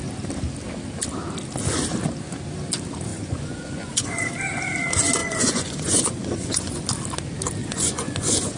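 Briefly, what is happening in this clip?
Close mouth sounds of a person eating by hand: chewing with frequent sharp lip-smacking clicks.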